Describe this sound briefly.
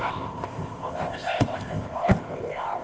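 Footballers' voices calling and shouting across the pitch.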